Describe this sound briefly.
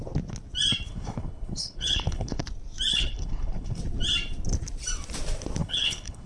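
Sulphur-crested cockatoo eating a piece of persimmon held in its foot, scraping the flesh off the skin with its beak.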